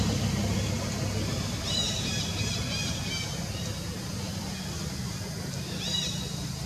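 A steady low hum, with short high-pitched chirping calls from an animal in a cluster about two seconds in and again near six seconds.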